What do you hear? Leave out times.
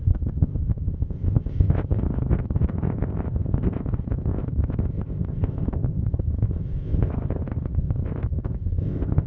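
Steady, loud wind rushing over the camera microphone on a fast downhill run on skis or a board, heaviest in the low rumble, with many brief crackles from the snow and gear throughout.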